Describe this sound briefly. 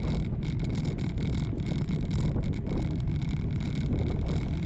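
Wind rushing over the camera microphone on a bicycle moving at about 30 km/h, a loud, steady rushing roar.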